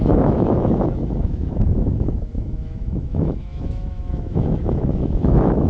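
Wind buffeting the microphone in uneven gusts, with a brief faint steady hum a little past the middle.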